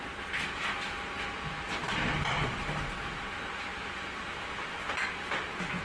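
Short scrapes and knocks of a paint brush working in a metal bowl and against a fibreglass frame, the loudest pair about two seconds in and a few lighter ones around them, over a steady background hiss.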